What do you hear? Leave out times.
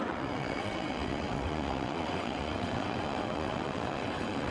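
London Underground 1995 Stock tube train pulling out of the platform and gathering speed: traction motors whine upward in pitch over the loud running noise of the wheels on the rails.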